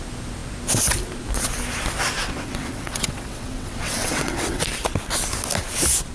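Pages of a book being turned by hand: a series of short paper rustles and flaps with a few sharp clicks, the loudest about half a second in and again near the end.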